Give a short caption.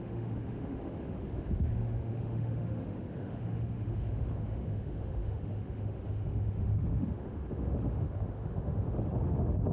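Outdoor ambience dominated by wind on the microphone.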